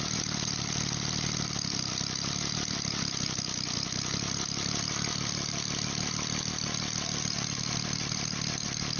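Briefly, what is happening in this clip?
Home-built three-cylinder four-stroke model ship-diesel engine running with a rapid, even beat.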